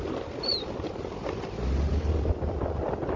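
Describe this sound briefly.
Wind buffeting the microphone of a moving vehicle, with steady road noise and low rumbling gusts that swell and ease.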